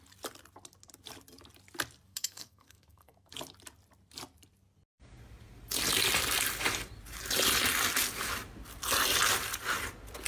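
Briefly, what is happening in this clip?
Hands squishing and pressing blue bead-filled slime, giving scattered sharp crackles and pops that grow denser.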